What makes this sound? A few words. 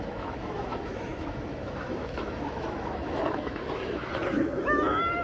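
skateboard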